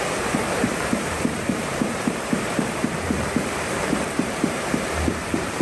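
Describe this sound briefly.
Heavy tropical rain pouring down onto paving and roofs, a steady loud hiss.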